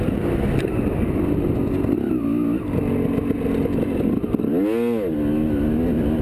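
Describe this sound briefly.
Dirt bike engine revving up and falling back again and again while being ridden, heard from a helmet-mounted camera.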